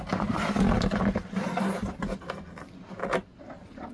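Corrugated cardboard shipping box being opened by hand: its flaps folded back and the box handled with rustling and scraping, and one sharper knock about three seconds in.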